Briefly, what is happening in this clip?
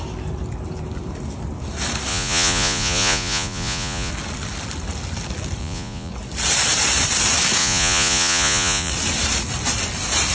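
Thin plastic bag crinkling and rustling as a young monkey tumbles in it and drags it over the ground, a dense run of crackles.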